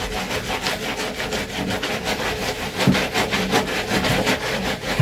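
A sponge scrubbing a cat's wet, soapy fur in quick rhythmic rubbing strokes, several a second.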